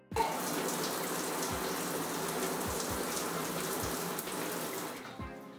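Shower spray running onto the scalp and braids, rinsing out an apple cider vinegar rinse. The spray starts suddenly about half a second in, runs steadily, and fades away near the end.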